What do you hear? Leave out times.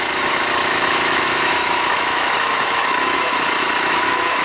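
Small gasoline engine of a 35-ton hydraulic log splitter running steadily while the splitter works through a log.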